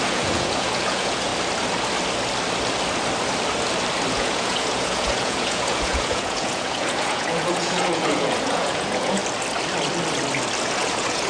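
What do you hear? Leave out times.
Water pouring steadily into live-seafood holding tanks: a constant rushing, trickling flow.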